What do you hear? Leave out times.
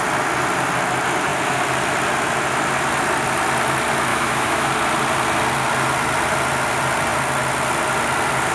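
Nissan 300ZX Twin Turbo's VG30DETT twin-turbo V6 idling steadily, heard close over the open engine bay.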